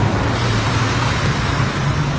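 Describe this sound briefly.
Steady low rumble and faint hiss of outdoor background noise, with no distinct event.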